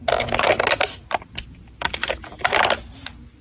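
Toy State Road Rippers mini fire truck, a hard plastic toy, being handled and turned over in the hands. Two short bursts of rapid clicking and rattling, one near the start and one about two seconds in.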